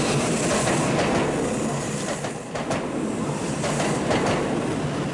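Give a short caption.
N700-series Shinkansen train pulling out past the platform end, close by.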